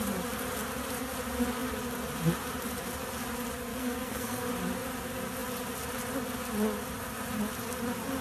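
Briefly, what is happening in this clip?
A dense mass of honeybees buzzing at a hive entrance during a robbing attack: a steady hum, with single bees now and then buzzing loud and close.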